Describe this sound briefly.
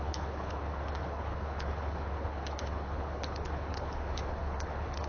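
Wood campfire crackling: sharp, irregular pops and snaps over a faint steady hiss.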